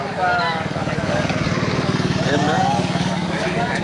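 A nearby engine runs steadily with a fast, even beat, growing somewhat louder toward the middle and easing off near the end. A crowd of men shouts over it.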